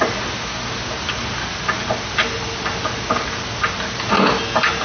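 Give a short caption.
Hand screwdriver driving a small wood screw into a wooden clock-cabinet pillar: faint, irregular ticks as the screw turns.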